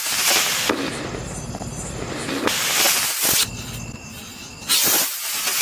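Diwali rockets combined with bijli bomb crackers going off one after another: three rushing hisses of rocket motors, each a second or so long, with a few sharp cracks from the small bijli bombs bursting.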